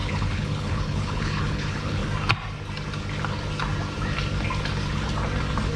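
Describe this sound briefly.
Steady water running and splashing in a koi pond, under a low steady hum. Faint small ticks of a screwdriver turning the screws of an aerator's plastic casing.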